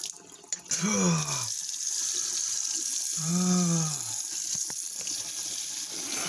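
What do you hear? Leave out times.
Kitchen sink faucet running steadily.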